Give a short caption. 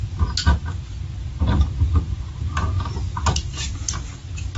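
Pliers gripping and twisting copper electrical wires together in an outlet box.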